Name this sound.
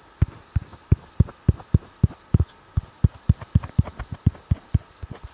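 tablet screen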